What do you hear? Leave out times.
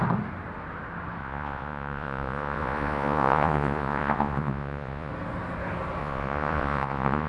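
Highway traffic on the Hoover Dam bypass bridge passing behind the concrete barrier.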